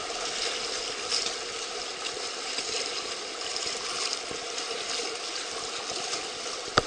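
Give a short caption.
Whitewater rapids rushing steadily around the kayaks.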